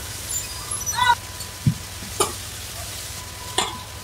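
Badminton rally: rackets striking the shuttlecock in short, sharp hits, three of them about a second apart, with a low thud from the players on court between them.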